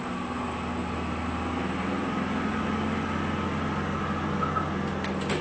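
Steady low mechanical hum, with a few faint clicks near the end.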